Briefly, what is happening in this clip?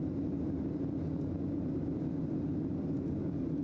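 Steady cabin noise of a Boeing 737-800 in flight: its CFM56 turbofan engines and the rushing air, heard from inside the cabin as an unchanging low hum.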